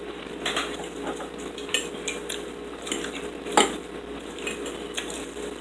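Metal forks clinking and scraping on ceramic dinner plates in light, scattered taps, the sharpest about three and a half seconds in.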